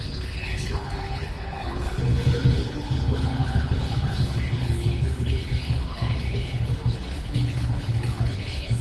Zhongshan N. Rd., Tamsui Dist. - Traditional temple festivals
Traditional temple festivals, Firecrackers
New Taipei City, Taiwan, 21 June